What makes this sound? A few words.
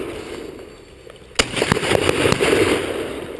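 shotgun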